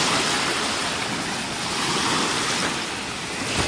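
Waves of a choppy sea breaking and washing through the shallows: a steady rush of surf that swells up at the start.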